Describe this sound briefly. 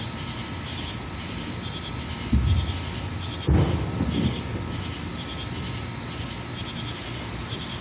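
Night insects, crickets, chirping in a steady, rhythmic high-pitched chorus.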